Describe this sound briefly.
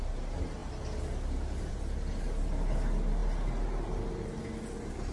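Street traffic: a steady low rumble of vehicle engines running and passing close by.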